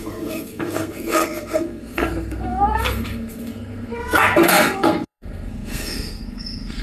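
Metal pots and utensils clinking and knocking, with a loud clatter about four and a half seconds in. A short rising high-pitched call comes about two and a half seconds in, and small bird chirps near the end.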